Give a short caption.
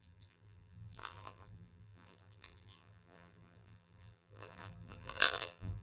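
Clatter of serving a meal.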